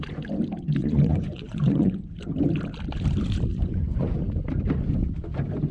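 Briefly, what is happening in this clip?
Small waves slapping against the hull of a flat-bottom boat.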